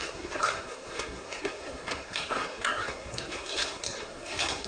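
A person chewing and biting into a raw green chili pod, with faint irregular crisp crunches.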